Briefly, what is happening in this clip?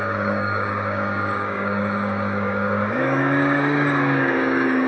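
Radio-controlled racing boat's motor running flat out in a steady drone over rushing water.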